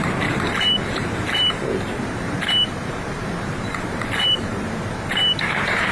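Steady background noise of a crowded hall, broken by five sharp clicks, each with a short high beep, about a second apart; a brighter hiss swells near the end.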